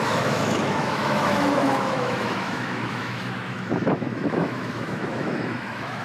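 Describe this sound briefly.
Road traffic noise.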